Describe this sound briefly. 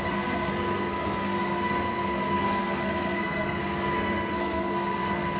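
Engine and rotor noise of the aircraft filming the flyover, running steadily: a constant drone with several fixed tones over a rushing noise.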